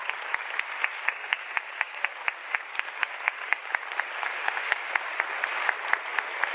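Audience applauding, with one pair of hands clapping close and sharp at about five claps a second over the crowd's steady clapping.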